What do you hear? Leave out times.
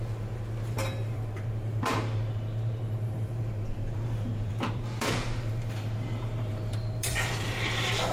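Scattered clicks and light metal knocks of a portafilter and coffee tools being handled at an espresso grinder, over a steady low hum.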